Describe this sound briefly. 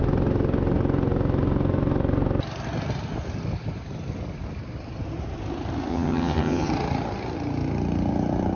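200 cc petrol go-kart engine heard from on board the kart, revving up and down as it is driven around the track.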